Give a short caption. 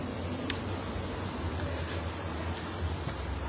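Insects trilling steadily in a faint, continuous high-pitched drone.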